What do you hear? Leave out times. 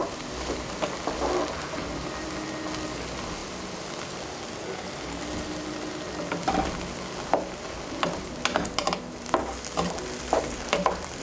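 Wooden spoon stirring bread-cube stuffing in a hot skillet as vegetable stock is poured in, with a steady sizzle and frequent short knocks and scrapes of the spoon against the pan.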